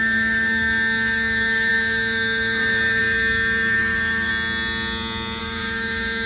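Mercury Verado outboard's electric power trim and tilt pump running, a steady whining hum as it lowers the tilted-up motor back down.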